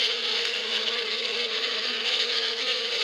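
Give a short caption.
Many honeybees flying in a dense cloud around their hive, making a steady, unbroken buzzing hum.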